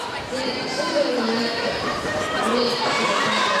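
Crowd of spectators and team benches in a sports hall cheering and shouting during play.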